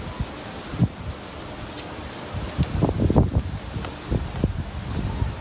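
Wind buffeting the microphone outdoors, with rustling and low rumbling gusts that are strongest about halfway through.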